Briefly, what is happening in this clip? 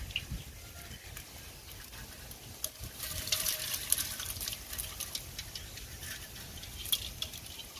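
Water dripping and splashing as a wet nylon net full of small live fish is shaken out into a plastic bucket.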